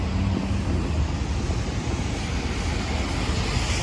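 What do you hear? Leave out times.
Cars passing on a rain-soaked street, their tyres hissing on the wet asphalt over a steady hiss of rain and traffic.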